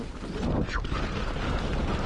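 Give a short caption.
Steady wind rumble on the microphone mixed with rolling noise from an electric mountain bike descending a slippery, muddy and icy trail.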